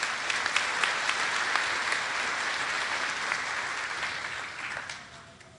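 Audience applauding, a dense clatter of many hands that dies away about four and a half seconds in.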